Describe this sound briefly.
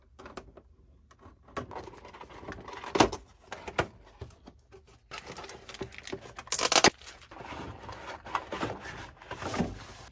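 Hands unboxing a doll from its packaging: scissors snipping, and clear plastic packaging and card rustling and crinkling, with many small clicks and knocks as pieces are pulled free.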